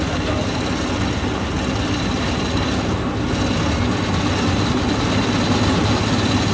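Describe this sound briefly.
Double-decker bus's diesel engine running close by, a steady low hum that grows slightly louder, with a faint high whine.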